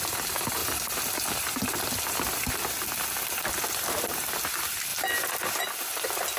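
Onions and chillies sizzling in hot oil in a pan, a steady hiss full of small crackling pops. There are two sharper clicks about four and a half and five and a half seconds in.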